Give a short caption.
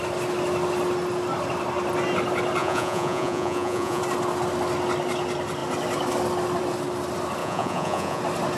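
Small motor launch's engine running steadily, with a constant hum over the drone.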